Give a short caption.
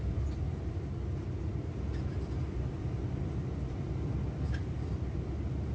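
Inside a moving bus: a steady low rumble of engine and road noise, with a few faint clicks and rattles.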